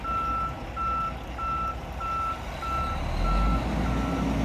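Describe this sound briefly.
Kenworth T800 dump truck's Caterpillar C13 inline-six diesel running steadily.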